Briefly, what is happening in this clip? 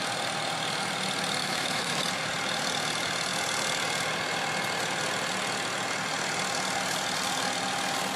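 Tractor engine running steadily as it drives a front-mounted brush mulcher through brush.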